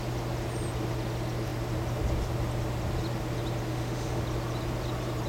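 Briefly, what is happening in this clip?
Steady rushing of muddy floodwater running down a desert wash.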